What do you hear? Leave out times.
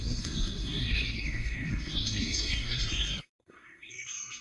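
Woodland birdsong.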